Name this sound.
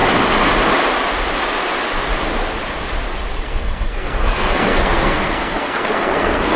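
ocean waves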